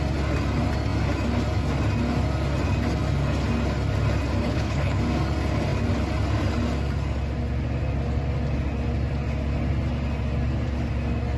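Case tractor engine running steadily while powering a Welger small square baler as it bales hay, the machinery noise carrying a regular low beat.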